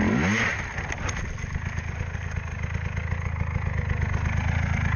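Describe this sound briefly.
Dirt bike engine revving in several rising and falling surges on a steep hill climb.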